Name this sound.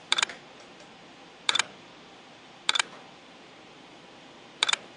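clicks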